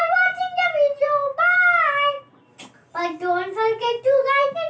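A young child singing a short tune in a high voice, in two phrases with a brief pause a little after halfway.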